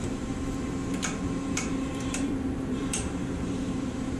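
A few faint, sharp clicks at irregular moments, about five in all, from gloved hands working epoxy-wet fiberglass strands, over a steady low background hum.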